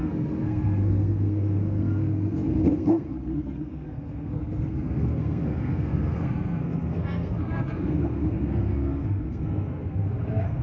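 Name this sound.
motorcycle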